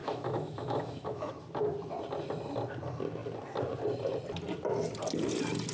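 Diesel trickling and splashing into a plastic container as a spin-on fuel filter is unscrewed and lifted off, with small knocks and clicks of the canister and container being handled. The sharpest knock comes about five seconds in.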